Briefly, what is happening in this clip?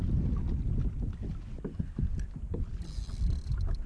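Wind buffeting the microphone in a steady low rumble, over water slapping and splashing against a kayak hull at sea.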